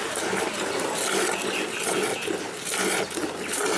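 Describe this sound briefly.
Jets of milk squirting from a cow's teats into a steel pot of frothy milk as it is milked by hand, one squirt after another in a steady rhythm.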